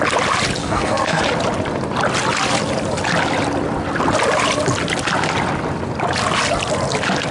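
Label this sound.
oar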